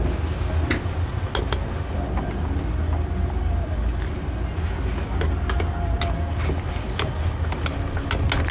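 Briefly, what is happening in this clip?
Ramen being cooked at a street food stall: a steady low hum under scattered clinks and knocks of pots and utensils.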